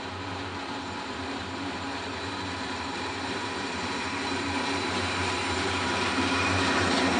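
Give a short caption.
Von Roll VR 101 single chairlift in motion: a steady hum from the running haul rope and chair, with a few short rattling clicks.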